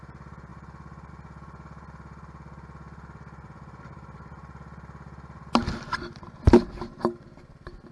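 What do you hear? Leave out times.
Ariens riding mower's engine running steadily and faintly.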